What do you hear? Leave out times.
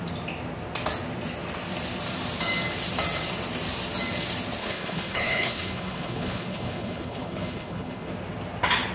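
Chopped onions sizzling in hot oil in a kadai.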